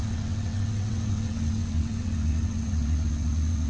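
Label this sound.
car engine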